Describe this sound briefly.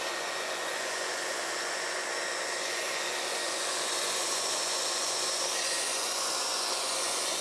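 Makita 9403 4x24 belt sander running steadily with a high whine while a wooden stick is held against its belt.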